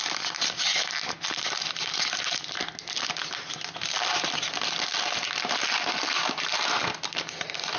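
Foil wrapper of a Panini Titanium hockey card pack crinkling and tearing as it is opened by hand: a dense run of crackles that thins out near the end.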